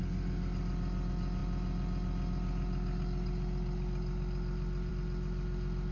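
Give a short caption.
AMZ Kutno Wydra amphibious vehicle's engine idling steadily, heard from inside its cabin.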